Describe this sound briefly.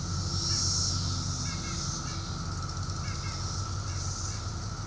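Chorus of 17-year periodical cicadas: a steady, continuous drone with higher buzzing that swells and fades now and then. A bird calls in short, repeated notes over it.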